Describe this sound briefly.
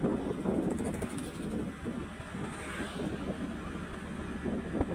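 Riding a motorcycle: wind buffeting the microphone over the rumble of the engine and tyres on the road.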